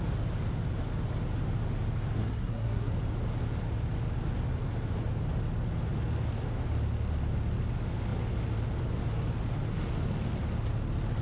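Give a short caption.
Ferry engine running steadily under way, a low, even drone, with a haze of water and wind noise over it.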